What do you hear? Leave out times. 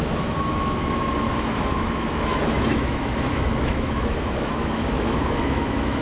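Volvo B7TL double-decker bus under way, heard from the upper deck: the diesel engine runs steadily with its pitch slowly rising as the bus gathers speed. A slight whine from the engine's cooling fan runs underneath.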